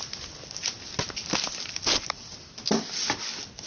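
Handling noise: a few sharp knocks and soft rustles as the phone is rubbed and bumped against fabric, with the loudest knocks a little over a second and about two seconds in.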